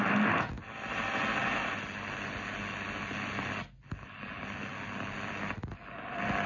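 Eton Field BT Grundig Edition radio being tuned across the AM medium-wave band. A station's audio cuts off about half a second in and gives way to static hiss, which drops out briefly twice as the frequency steps up, and the hiss rises again near the end.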